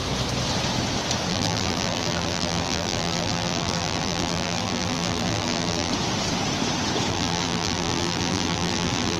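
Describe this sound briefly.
Heavy rain pouring steadily onto a flooded street, an even hiss.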